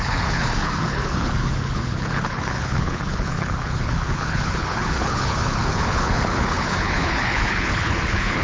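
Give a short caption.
City street traffic on a wet road: a steady hiss of tyres and passing cars with a low rumble, and wind on the microphone.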